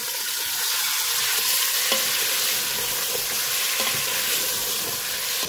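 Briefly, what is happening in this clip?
Chicken pieces frying in hot oil in a pressure cooker pot on a medium-to-high flame, a steady loud sizzle as they are stirred and browned with a wooden spoon.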